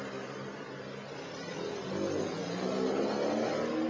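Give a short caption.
A motor vehicle's engine running.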